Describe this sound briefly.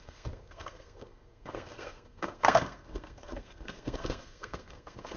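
Cardboard packaging being handled: a printed box pulled open and an inner brown cardboard box slid out and its flaps folded back, with irregular scrapes, rustles and light knocks.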